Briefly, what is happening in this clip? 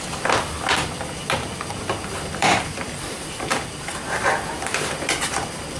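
Irregular plastic clicks and knocks as the bottom cover panel of an Acer Aspire 5680 laptop is pressed and snapped back into place by hand.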